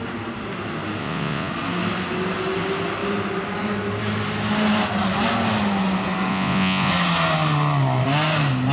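A Renault Clio race car's engine approaches under hard throttle and grows steadily louder. Over the last few seconds its pitch swings up and down again and again as the throttle is lifted and reapplied through the slalom cones.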